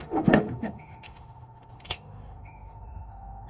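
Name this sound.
cap gun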